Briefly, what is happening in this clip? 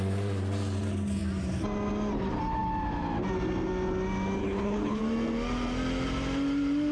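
Nissan S15 drift car's 2JZ straight-six running under load, its note climbing and dropping again and again as the throttle is worked and gears change, heard from inside the cabin.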